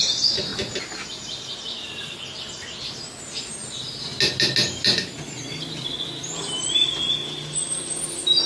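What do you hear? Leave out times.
Small birds singing in repeated high, fluttering trills in several spells.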